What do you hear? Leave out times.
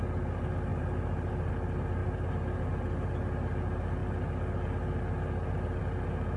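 Gorenje WA73161 washing machine with a brushless inverter motor running at a steady speed during a test wash: a constant low hum with a steady whine above it, unchanged throughout.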